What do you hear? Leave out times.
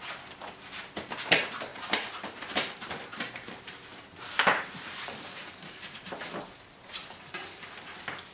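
Bicycle tire being fitted onto a hub-motor wheel's rim by hand: the rubber tire rubbing and scraping against the rim.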